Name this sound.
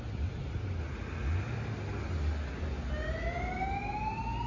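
siren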